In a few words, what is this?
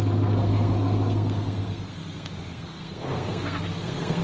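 truck engine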